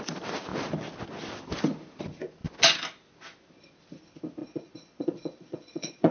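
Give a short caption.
Glass jar handled on a table.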